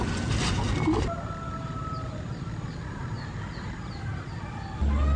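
Rustling for about a second and a half, ending in a sharp knock. Then small birds chirp faintly and chickens call in the background.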